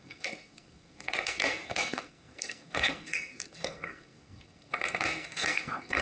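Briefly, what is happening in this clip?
Aluminium CPU heatsink being pressed back onto a Synology DS415+ motherboard by hand, its push-pin clips snapped in: small clicks, taps and scrapes in several bursts with short pauses between.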